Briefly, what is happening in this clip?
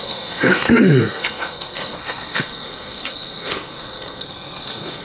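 Crickets chirring, a steady high trill.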